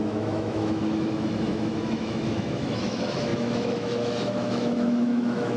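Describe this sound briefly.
Vintage Red Set F1 single-deck electric train passing close by at speed. Its traction motors give a whine that rises slowly in pitch, over the rumble of the wheels and a few sharp clunks from the running gear.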